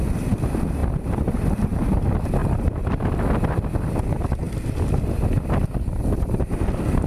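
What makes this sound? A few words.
mountain bike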